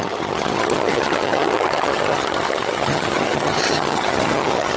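Water sloshing against the hull of a small wooden boat being pushed with a pole through floodwater: a steady wash of water noise.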